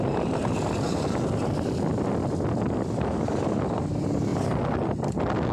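Loud, steady wind rumble buffeting the microphone of a cyclist riding a road bike at speed.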